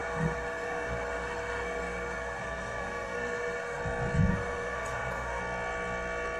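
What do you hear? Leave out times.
A sharp click.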